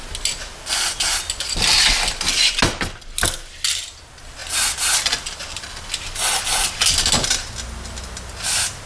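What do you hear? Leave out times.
Irregular scraping and rubbing, with a few sharp metallic clicks, from hand work on an electric motor's end housing, whose bearing is stuck on the shaft.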